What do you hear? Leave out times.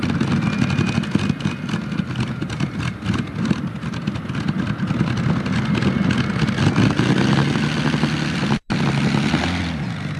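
Multi-engine modified pulling tractor's engines running loud at high revs under load, with a faint whine rising and falling above the engine note.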